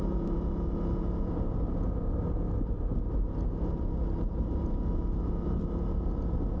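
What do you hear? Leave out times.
Suzuki GSX-8R's parallel-twin engine running at a fairly steady speed under way, with low wind rumble, muffled by a microphone inside the rider's backpack.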